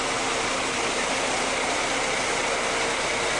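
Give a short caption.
Large bus diesel engine idling steadily: an even hum with a constant low drone.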